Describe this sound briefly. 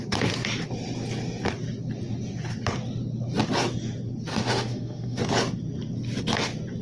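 Kitchen knife slicing through a tomato onto a plate.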